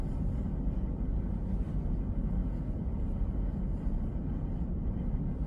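Steady low background rumble of room noise, even throughout, with no distinct events.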